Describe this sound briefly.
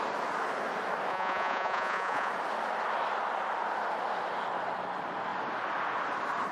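Airbus A321 jet engines running at taxi power: a steady, even engine noise.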